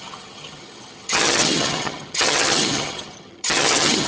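Three bursts of machine-gun fire about a second apart, each starting suddenly and fading away.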